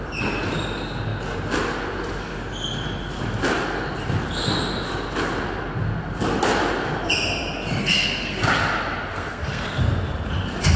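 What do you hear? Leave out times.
Squash rally: the ball striking rackets and the front and side walls in a fast, irregular series of hard knocks, with shoes squeaking briefly on the wooden court floor between shots.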